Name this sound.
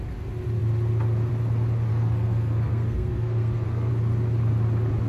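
motor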